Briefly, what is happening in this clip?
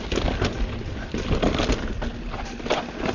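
Mountain bike clattering over rock and dirt trail: irregular knocks and rattles from tyres, chain and frame.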